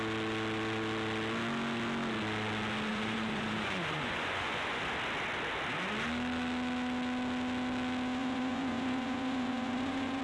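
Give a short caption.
Electric motor and propeller of a Stryker F27C RC flying wing, heard from a camera on board.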